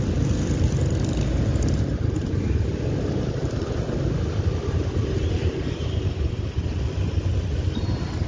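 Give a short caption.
Riding a motor scooter through city traffic: a steady low rumble of wind on the microphone mixed with the scooter's engine and the motorbikes around it.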